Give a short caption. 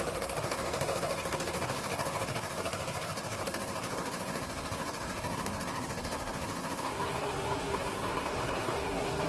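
Small engine of a truck-mounted power sprayer pump running steadily with a rapid pulsing beat as it pumps sanitizer out through a spray hose.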